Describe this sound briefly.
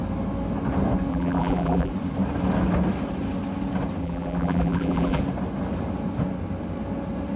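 Heavy diesel earthmoving machinery, an MST crawler excavator close by and a Komatsu D85EX bulldozer farther off, running steadily, with the clank and squeal of steel tracks and rock.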